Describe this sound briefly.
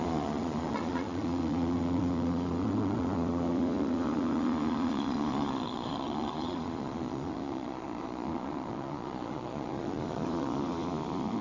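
Road traffic on a steep, wet hill road: a heavy container truck's diesel engine drones as it pulls slowly uphill, while cars and a motorcycle pass.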